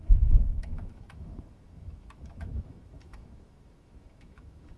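A dull low thump about a third of a second in, then scattered, irregular clicks, typical of keys being pressed on a computer keyboard to enter a password.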